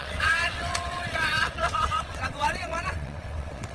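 A high-pitched voice in short, bending phrases, over a steady low rumble.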